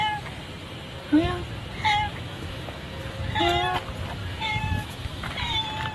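A cat meowing repeatedly: a run of short meows, a little more than one a second, some lower and some higher in pitch.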